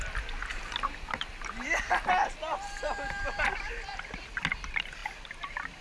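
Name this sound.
water splash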